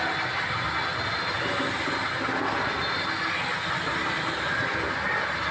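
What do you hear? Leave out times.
Steady background noise with no distinct event.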